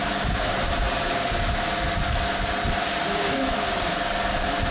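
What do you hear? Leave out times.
Steady background noise: an even hiss with a constant, unchanging hum.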